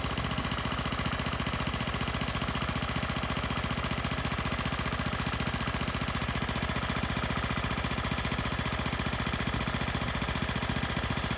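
Lawn mower's air-cooled vertical-shaft engine running steadily and loudly at close range with a fast, even pulse, warmed up after 10–20 minutes of running. Its cracked aluminum block has been patched with JB Weld, and it shows no sign of trouble.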